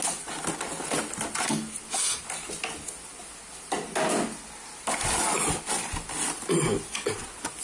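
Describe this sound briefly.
Clear plastic figure packaging being handled and pulled apart: irregular crinkling and sharp plastic clicks.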